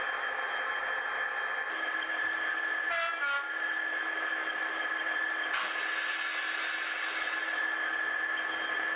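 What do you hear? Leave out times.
Sound-equipped N gauge Dapol Class 66 model locomotive playing its diesel engine sound from a DCC sound decoder through the model's small speaker as it hauls its train, a steady drone with a high whine.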